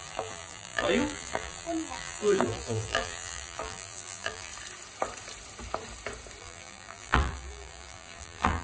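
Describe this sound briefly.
Shallots, crushed ginger and garlic sautéing in coconut oil in a clay pot with a light sizzle, while a wooden spatula stirs and scrapes them against the pot.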